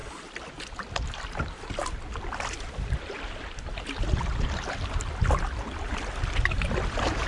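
Kayak paddles dipping and splashing in creek water, with scattered drips and strokes. A low rumble joins about halfway through.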